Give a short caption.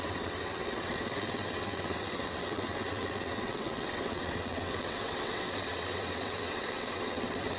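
Helicopter cabin noise in flight: a steady engine whine over a rotor drone, with a low throb that swells and fades at an even, slow rhythm.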